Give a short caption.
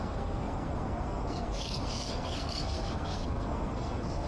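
A flock of small birds chirping in short scattered clusters, several times, over a steady low background rumble.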